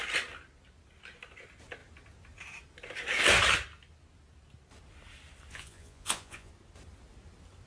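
Battery-powered toy dinosaur on a wooden floor: faint mechanical clicking and knocking, with one loud clatter about three seconds in as it topples over.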